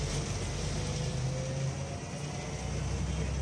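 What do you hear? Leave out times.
City bus diesel engine, a Cummins ISBe, heard from inside the passenger cabin as the bus pulls away from a stop and gathers speed. A faint whine rises in pitch as it accelerates, under a steady low rumble.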